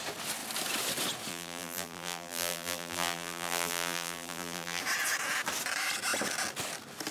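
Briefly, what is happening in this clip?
Hands rummaging through dumpster trash: styrofoam, cardboard boxes and plastic bags being shifted, crinkled and crunched in a continuous run of rustles, crackles and knocks.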